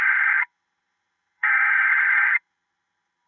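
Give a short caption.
Emergency Alert System test tones: two short, harsh SAME data bursts.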